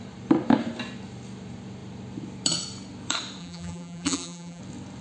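Metal spoon clinking and scraping against a plate as a shredded-cabbage and carrot mayonnaise filling is stirred, with a handful of sharp clinks at irregular intervals.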